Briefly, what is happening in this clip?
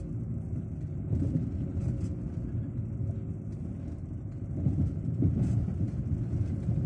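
A vehicle engine running steadily with tyres rolling over a rough dirt track, heard from inside the cabin, with many small knocks and rattles throughout.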